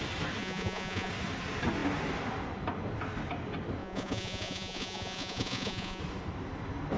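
Steel pipe production line running with a steady hissing, clattering mechanical din. A few sharp metallic clanks of steel tubes sound near the middle and again near the end.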